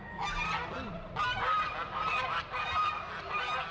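Domestic geese honking loudly, a harsh run of honks that starts about half a second in and keeps going without a break.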